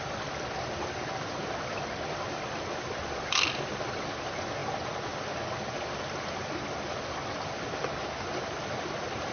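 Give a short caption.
Small river running over rocks.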